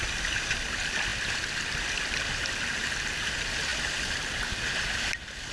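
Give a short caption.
Water rushing and churning along the hull of a heeled 12 Metre yacht under sail.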